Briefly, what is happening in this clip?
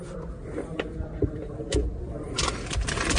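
Handling sounds inside a car cabin: scattered sharp clicks and short rustles as the interior roof lamp and fittings are worked by hand.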